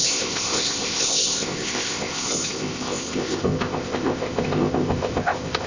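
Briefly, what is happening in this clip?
Miniature steam locomotive, heard from its cab, pulling away and gathering speed.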